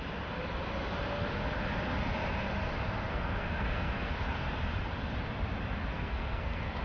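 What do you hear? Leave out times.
Boeing 787-9's twin turbofan engines spooling up for take-off.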